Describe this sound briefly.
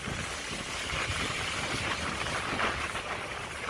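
Wind buffeting the microphone: an uneven low rumble with a hiss above it, gusting up and down.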